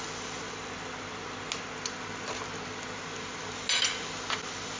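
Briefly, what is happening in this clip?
Chopped onion, garlic, ginger, lemongrass and chilli in oil in a nonstick frying pan being stirred with a spatula: first scattered clicks and taps of pieces and spatula against the pan over a steady low hum.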